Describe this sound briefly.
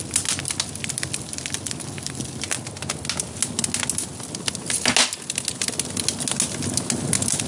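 Wood fire crackling.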